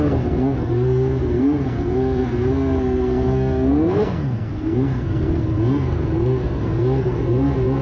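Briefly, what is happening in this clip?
Arctic Cat Crossfire 1000R snowmobile's two-stroke twin engine running through a loud GGB aftermarket exhaust can. The revs rise and fall with the throttle, with four sharp rev-ups along the way.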